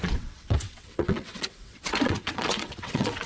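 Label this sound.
knocks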